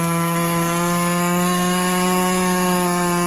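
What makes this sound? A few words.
chainsaw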